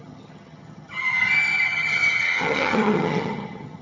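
A horse whinnying: one loud call of almost three seconds, starting high and falling in pitch toward the end.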